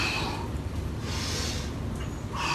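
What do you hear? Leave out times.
An elderly man breathing hard with the effort of push-ups.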